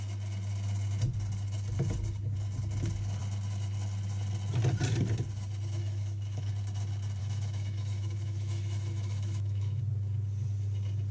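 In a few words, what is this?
electric motor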